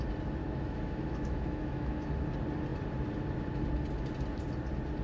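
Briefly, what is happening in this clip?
Mercedes-Benz Citaro O530 bus heard from on board, its diesel engine and drivetrain running steadily under way with a steady drone and whine and faint rattles.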